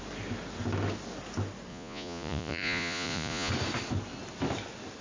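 Duvet and clothing rustling as someone sits up in bed, with a few soft knocks and thumps; the loudest thump comes about half a second in, and a longer rustle about halfway through.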